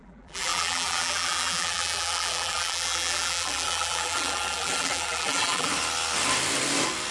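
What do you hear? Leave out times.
Hammer drill boring into concrete.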